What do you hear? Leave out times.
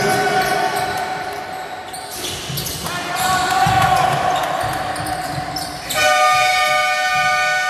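Basketball play on a hardwood court, with the ball bouncing.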